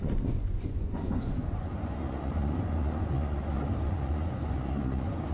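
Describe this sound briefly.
Passenger train running, heard on board.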